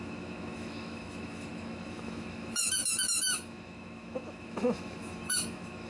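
Yellow rubber duck squeak toy squeezed by hand: a quick run of about six high squeaks, then a single squeak a couple of seconds later.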